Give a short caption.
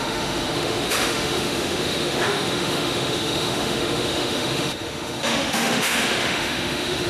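Sharp metal knocks, like hammer blows.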